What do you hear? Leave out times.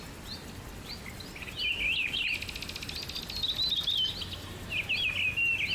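Birds singing.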